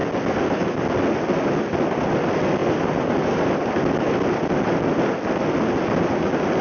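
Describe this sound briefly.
Fireworks and firecrackers going off.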